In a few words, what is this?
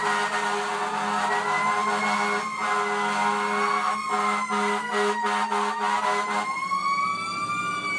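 siren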